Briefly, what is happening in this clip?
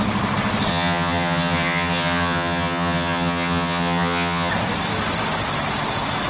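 An engine running steadily with a low, even throb that slowly grows quieter.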